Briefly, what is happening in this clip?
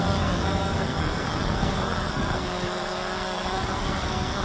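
DJI Phantom 2 quadcopter's electric motors and propellers whining steadily, heard from on board, their several pitches drifting and crossing as the drone manoeuvres.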